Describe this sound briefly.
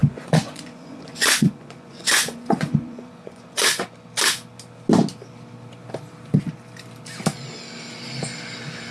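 Ryobi 18V AirStrike 23-gauge headless pin nailer firing pins into shiplap boards: some two dozen sharp snapping shots at irregular intervals, several in quick pairs.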